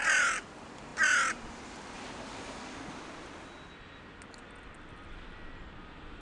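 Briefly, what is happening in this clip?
Crows cawing.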